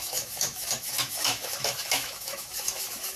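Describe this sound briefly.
Wire whisk beating a milk sauce in a stainless steel stockpot: rapid rattling and scraping of the wires against the pot, with a sharper clink now and then. The flour-and-butter dough is being whisked into hot milk to make a béchamel.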